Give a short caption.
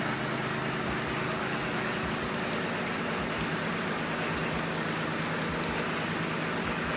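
Kubota compact tractor's diesel engine running steadily, powering the loader hydraulics that drive the apple press.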